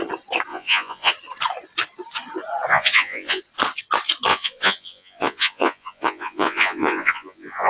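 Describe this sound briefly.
Close-miked chewing of mutton curry and rice: a steady run of wet mouth smacks and sharp clicks, with the rice squished through the gravy by hand between mouthfuls.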